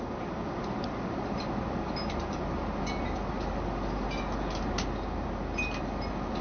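Steady rushing cabin noise of a Boeing 777-200ER airliner in flight, with a few faint clicks and clinks of tableware scattered through it.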